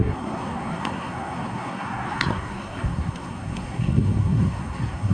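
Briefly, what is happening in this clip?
Golf clubs striking a ball.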